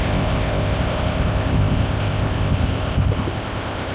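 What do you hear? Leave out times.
Yanmar EF725T tractor's diesel engine running steadily.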